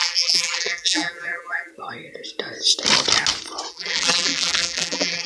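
Plastic DVD cases being handled and shuffled on a table: scattered clicks and rubbing, busiest in the second half.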